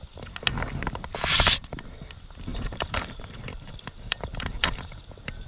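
A hooked trout splashing at the water's surface, loudest about a second in, among scattered clicks and knocks from handling the rod and camera, over a low rumble.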